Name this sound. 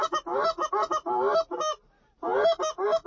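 goose call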